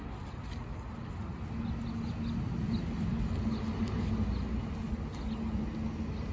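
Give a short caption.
Goats grazing.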